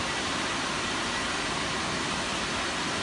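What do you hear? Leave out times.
Touchless automatic car wash machine running: a steady, loud rush of air or water from the moving gantry, with a faint high whine held throughout.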